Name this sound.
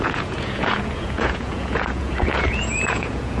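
footsteps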